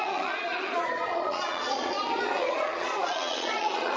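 Many schoolchildren talking and calling out at once, their voices overlapping into a continuous excited chatter.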